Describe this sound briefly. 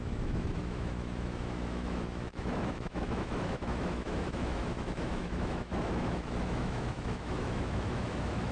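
Multiplex EasyStar 2 RC plane's electric pusher motor and propeller running with a steady hum.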